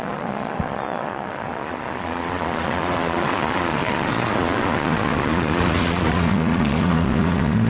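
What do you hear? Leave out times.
Road traffic: a vehicle approaches and passes.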